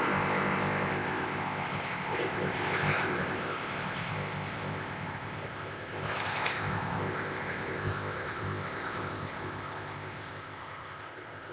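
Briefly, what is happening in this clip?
Rice husk grinding machine running with its belt-driven electric motor and blower: a loud, steady mechanical noise over a low hum.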